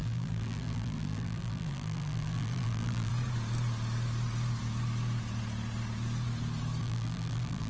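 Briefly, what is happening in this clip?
Honda CBR1100XX Super Blackbird's carbureted inline-four idling through a Moriwaki aftermarket exhaust.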